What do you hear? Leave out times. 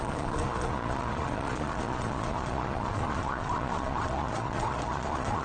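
Paintbrush bristles scratching softly against the canvas in repeated short strokes, over a steady low hum.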